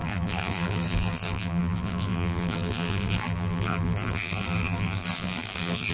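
Folded paper craft pieces rustling and crinkling as they are handled, with scattered light clicks and taps, the sharpest about a second in and again about five and a half seconds in.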